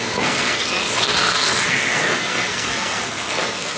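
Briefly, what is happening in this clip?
Room fire from a burning dry Christmas tree.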